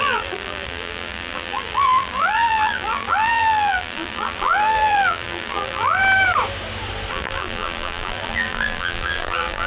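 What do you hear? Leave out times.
Shih Tzu puppy crying in a long string of short, high-pitched whines, each rising and falling in pitch, often several in quick succession.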